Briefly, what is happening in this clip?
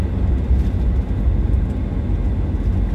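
Vehicle driving on a dirt road, heard from inside the cabin: a steady low rumble of engine and tyres, with scattered light clicks and rattles.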